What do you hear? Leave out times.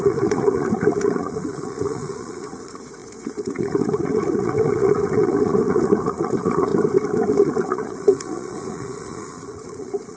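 Underwater scuba breathing.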